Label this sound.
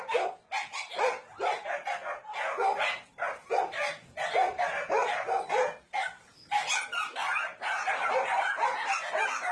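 dogs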